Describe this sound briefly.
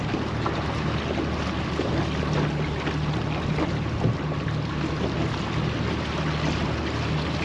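Boat motor running steadily while trolling, a low even hum under a constant hiss of water and wind.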